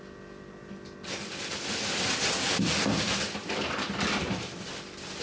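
Plastic bags crinkling and rustling as raw chicken quarters are handled and packed into a clear oven bag. The crackling starts about a second in, after a brief quiet stretch with a faint hum.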